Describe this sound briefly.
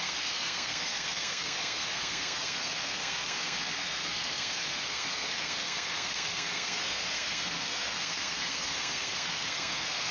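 Rain falling steadily: an even hiss with a scattering of slightly louder single drops.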